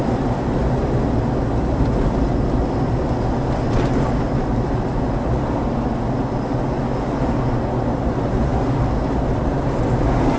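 Steady in-cabin road noise of a Toyota 4Runner driving along a paved highway: low tyre and engine rumble.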